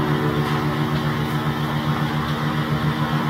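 Electric guitar rig humming while the strings are silent: a low, steady electrical buzz with faint hiss.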